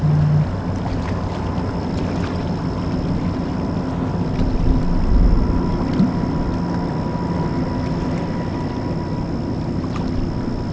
Portsmouth Olympic Harbour Marina Trail - MUSC 255 Assignment 2
This was recorded on a trail near the Portsmouth Olympic Harbour Marina in Kingston, Ontario. It's kind of near where I am living at the moment for school so I was excited to explore some of the trails today. I am recording on a ZOOM H1n with a foam microphone cover.
19 September, 14:45